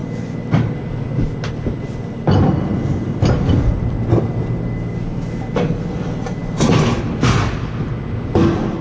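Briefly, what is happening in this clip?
Irregular knocks and clatter of hammer blows and timber on pipe formwork, a dozen or so strikes spaced unevenly, over a steady low hum.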